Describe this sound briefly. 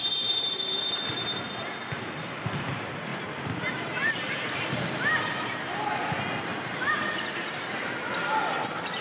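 Indoor volleyball rally in a large, echoing sports hall: the ball struck and hitting the floor over and over, shoes squeaking on the court, and players shouting.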